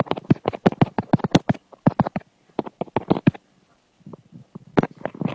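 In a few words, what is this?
clicks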